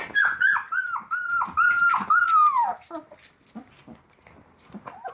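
Labrador retriever puppy whining in a quick run of about eight high yelps, each dropping in pitch at its end, the last one drawn out and falling. A short burst of noise comes just before, and fainter whines follow near the end.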